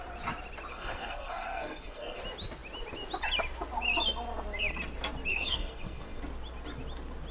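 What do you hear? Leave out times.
Chickens calling in a henhouse.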